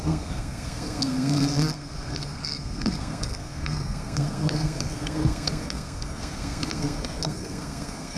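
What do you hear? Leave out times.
Wild honeybees buzzing around their nest as it is smoked, a steady low hum that swells and fades.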